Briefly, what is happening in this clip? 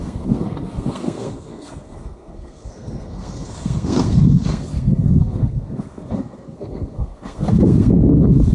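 Snowboard riding through deep powder snow.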